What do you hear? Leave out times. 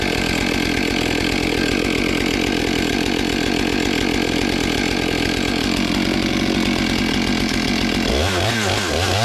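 Gasoline chainsaw with a long bar cutting into log rounds.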